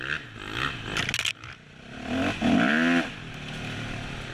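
Enduro dirt bike engine revving up and dropping back in bursts while climbing a rough trail, the strongest rev about three seconds in. A brief harsh rush of noise comes about a second in.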